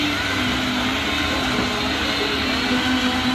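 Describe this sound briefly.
Countertop blender running steadily, blending a coconut smoothie. Its motor pitch wavers up and down as the contents churn.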